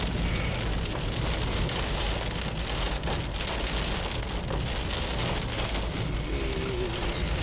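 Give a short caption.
Heavy rain drumming on a car's roof and windshield, heard inside the moving car's cabin, with a steady low road and engine rumble underneath.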